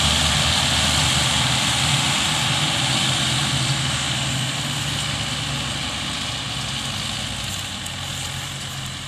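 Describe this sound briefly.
Several tractors' diesel engines running together under heavy load, hauling a loaded sugarcane trolley, in a steady drone.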